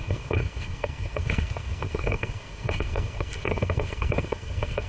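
Footsteps crunching and rustling through wet fallen leaves on a forest floor, short irregular crunches all the way through, over a steady low rumble.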